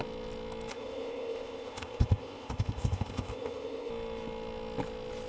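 Steady electrical hum on the recording, with a few faint clicks and a short run of low thuds around the middle.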